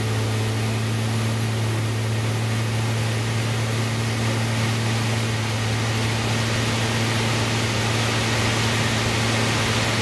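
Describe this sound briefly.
Aerobatic plane's engine and propeller drone heard inside the cockpit: a steady low hum under a constant rush of noise.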